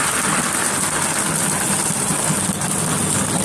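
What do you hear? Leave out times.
Spinach ghavne batter sizzling as it hits a hot oiled pan.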